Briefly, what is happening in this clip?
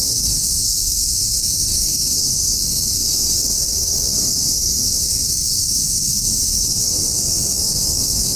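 A steady, high-pitched chorus of summer insects shrilling, with a low rumble underneath. A few faint short rising chirps come through it.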